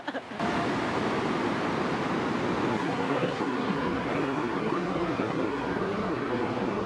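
Steady rushing of a fast river over a stony bed. There are laughing voices in the first moment, cut off by the steady water noise.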